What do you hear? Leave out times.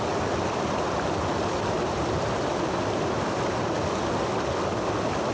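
A creek cascading over granite rocks into a pool, a steady rushing and splashing of water without a break.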